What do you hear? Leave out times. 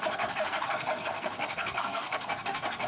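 Hand hacksaw sawing through a thin metal rod.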